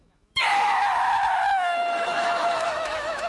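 A young woman's long, loud wailing cry of "Dad!" (爹), starting suddenly about three-quarters of half a second in, sliding slightly down in pitch and then wavering in a sobbing tremble near the end: a staged, theatrical cry of grief.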